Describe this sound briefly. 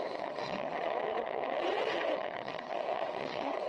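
Battery-powered Plarail toy train running along plastic track, picked up by a camera riding on it: a steady motor-and-gear whir with a dense run of clicks from the wheels on the track.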